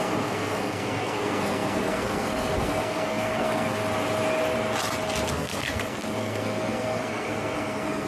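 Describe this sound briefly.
Upright bagless vacuum cleaner running steadily with a constant motor whine as it is pushed across a plush rug.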